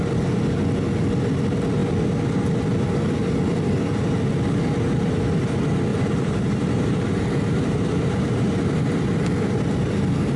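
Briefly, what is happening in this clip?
Cabin noise of an Embraer E190 airliner in flight, heard from a seat over the wing: its GE CF34 turbofans and the airflow make a steady rush with a held drone-like tone running through it, unchanging throughout.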